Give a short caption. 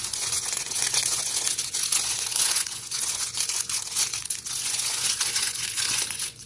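Dense crinkling and rustling of plastic as a puppy chews and tugs a toy on a crinkly sheet.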